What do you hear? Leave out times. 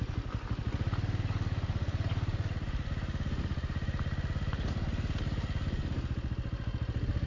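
Motor vehicle on the move: a steady engine drone with a rough, fluctuating low rumble of road and wind noise.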